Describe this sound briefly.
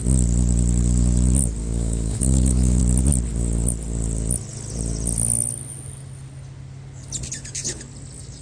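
Hummingbird's wings humming as it hovers.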